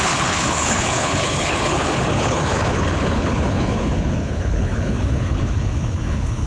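Airbus A321 jet airliner's twin engines at takeoff thrust as it lifts off and climbs away: a loud, steady jet noise with a deep rumble underneath.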